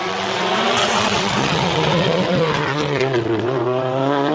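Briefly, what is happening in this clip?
Skoda Fabia rally car's engine racing at full throttle, heard in two passes cut together. In the first, the revs drop sharply under braking and climb again in steps through the gears.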